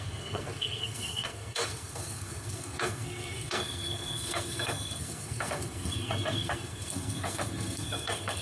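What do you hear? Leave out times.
Boiled, shredded chicken sautéing in butter in a metal pan, with a steady sizzle, while a wooden spatula stirs it, knocking and scraping against the pan at irregular moments.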